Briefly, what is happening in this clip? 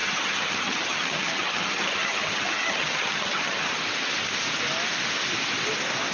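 Waterfall cascading over rock into a pool: a steady, even rush of falling water.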